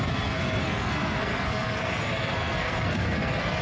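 Steady jet aircraft noise from a parked Airbus A320neo: an even rumble with a thin, steady high whine over it.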